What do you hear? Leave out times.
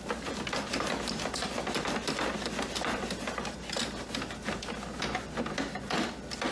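Gloved hands wiping a plastic printer casing with a cloth: soft rubbing and rustling broken by many irregular small clicks and taps on the plastic, with a few louder knocks.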